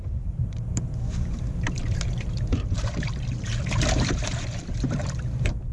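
Water splashing and sloshing, with small knocks, as a crappie is dropped into a boat's live well among other fish, over a steady low motor hum.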